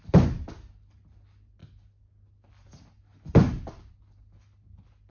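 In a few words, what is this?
medicine ball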